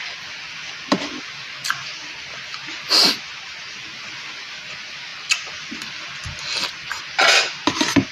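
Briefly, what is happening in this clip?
Eating at a table: a spoon clicks and scrapes now and then against a bowl of noodles and rice, about a dozen short sounds spread across the stretch, two of them longer, with quiet between.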